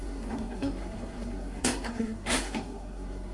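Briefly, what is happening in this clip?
Scattered metal clicks and clinks of a hand bit driver on the retaining bolts of a washing machine drum spider, against the stainless steel drum, as the bolts are tightened.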